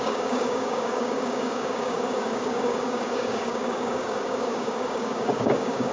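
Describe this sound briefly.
Honey bees of a swarm, stirred up after being shaken into a wooden hive box, buzzing in a steady drone.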